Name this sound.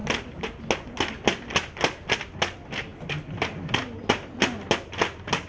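paper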